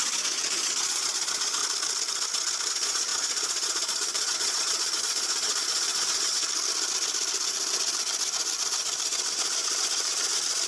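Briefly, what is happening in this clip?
Four-blade chaff cutter (toka machine), driven by a 5 HP electric motor, running steadily while it chops green fodder stalks into silage: a continuous dense whirr with a strong hiss.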